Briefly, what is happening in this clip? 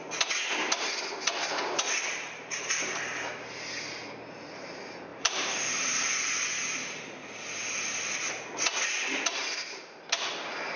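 Early J. I. Case tractor's cross-mounted four-cylinder gasoline engine being turned over by hand at its flywheel, with a wave of hissing at each turn and a few sharp clicks.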